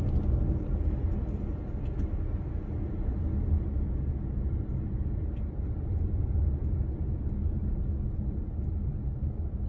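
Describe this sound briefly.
Car driving on city streets: a steady low rumble of engine and tyre noise.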